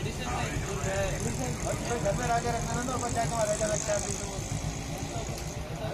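Motorcycle engine idling with a steady low pulse, under men talking.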